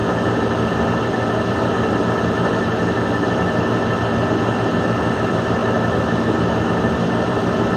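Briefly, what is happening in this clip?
A steady machine hum with several constant tones, unchanging throughout.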